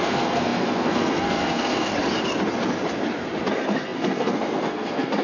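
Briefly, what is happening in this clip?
Class 50 diesel locomotive 50049 passing close by with its English Electric V16 engine running.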